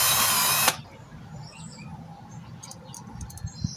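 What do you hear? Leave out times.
Cordless drill drilling a hole through a mounting bracket: its whine rises as the motor spins up, holds steady.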